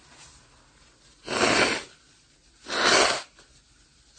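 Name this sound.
nose blowing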